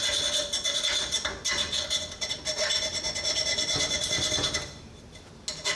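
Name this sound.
grinder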